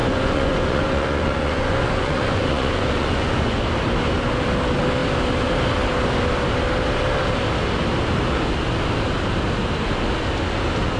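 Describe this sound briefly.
A motorcycle ridden at highway speed, about 90–100 km/h. A steady engine hum sits under heavy wind rush on the microphone.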